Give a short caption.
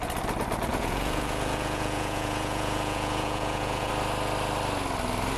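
A Hayter Harrier 41 lawnmower's Briggs & Stratton single-cylinder petrol engine is pull-started.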